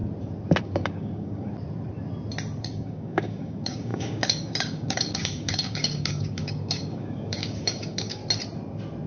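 Spoon tapping and scraping against a small measuring cup to work out the last of the thick sweetened condensed milk: a couple of knocks about half a second in, then a fast, irregular run of sharp clinks from about two and a half seconds in.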